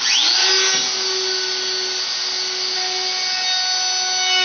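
Trim router switched on: the motor spins up with a quick rising whine about a third of half a second in, then runs at full speed with a steady high whine.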